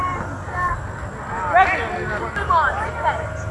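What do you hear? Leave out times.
Distant voices of players calling and shouting across an open field.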